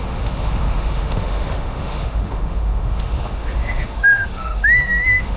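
A person whistling a few notes of a tune about two-thirds of the way in, the last note sliding up and held, over the steady low rumble of riding a bicycle.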